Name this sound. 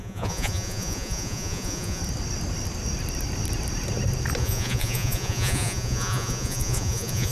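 insects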